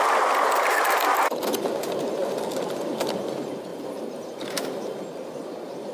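Steady rushing noise that cuts off suddenly about one and a half seconds in. It leaves a faint hiss with a few light clicks of a plastic dashboard trim cover being handled and pressed into place.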